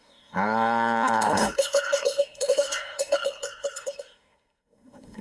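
A cow moos once for about a second. Then cowbells clank irregularly for a couple of seconds.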